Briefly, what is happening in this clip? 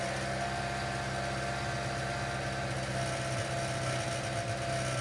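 A 1987 Mazda 323's petrol engine catches on a cold start at −10 °C after barely any cranking.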